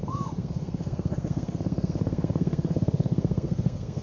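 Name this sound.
engine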